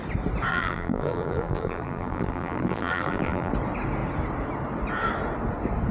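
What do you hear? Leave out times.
Crows cawing.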